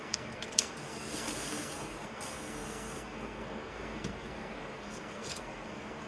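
WD-40 aerosol can spraying into a PVC tube in two hissing bursts, each about a second long, starting about a second in. A sharp click comes just before, and a few lighter clicks follow.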